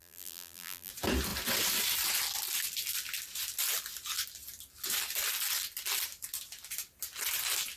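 A knock about one and a half seconds in, then packaging being torn open and crinkled in irregular bursts for several seconds as an item is unwrapped.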